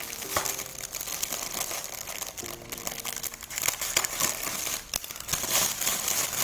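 Clear plastic wrapping crinkling and rustling as it is pulled and torn off a cardboard product box by hand, in a continuous irregular crackle.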